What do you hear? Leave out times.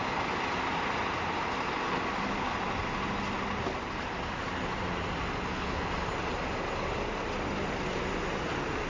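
Diesel engine of a Scania-chassis Neobus New Road N10 coach running steadily as the coach drives slowly down the street.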